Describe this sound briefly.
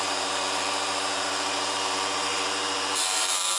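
Mini wood lathe's small DC motor switched on and running with a steady whine. A small hand chisel scrapes the spinning fir blank in repeated bouts of cutting.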